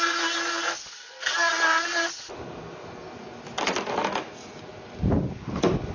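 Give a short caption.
Plastic pipe fittings handled against a plastic kayak hull: scattered clicks, knocks and scrapes.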